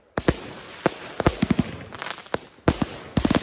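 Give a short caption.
Consumer firework cakes firing from the ground in a rapid, dense barrage of launch thumps, bangs and crackle.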